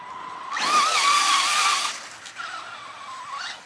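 Traxxas Rustler VXL RC truck's brushless electric motor whining as it is driven. The pitch wavers and climbs with the throttle for about two seconds, with a rush of noise under it, then comes back briefly and falls away.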